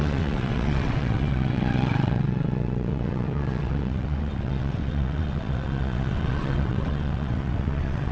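A motor engine drones steadily over outdoor traffic noise, swelling briefly about one and a half seconds in.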